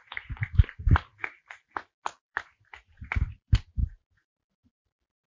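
A run of faint, sharp taps, about three a second, with dull thumps under some, stopping a little after three and a half seconds in.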